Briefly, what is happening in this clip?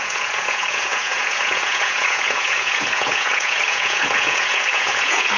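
Pieces of goat heart sizzling in hot vegetable oil in a thick-walled cast-iron frying pan.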